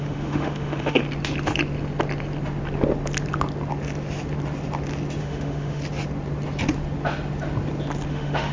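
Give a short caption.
Close-up biting and chewing of a charcoal-dough pizza crust: scattered crunchy clicks and crackles of the crust breaking between the teeth, over a steady low hum.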